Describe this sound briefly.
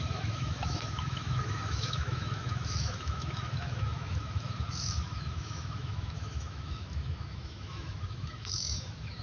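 Wild birds calling.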